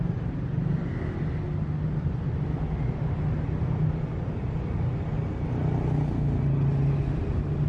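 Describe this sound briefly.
Indonesian diesel locomotive approaching with a passenger train.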